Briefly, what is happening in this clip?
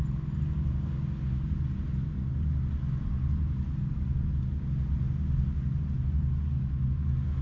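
A steady low rumble with a constant droning hum, unchanged in level throughout.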